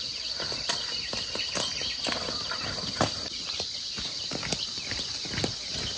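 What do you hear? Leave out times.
Insects chirring steadily at a high pitch.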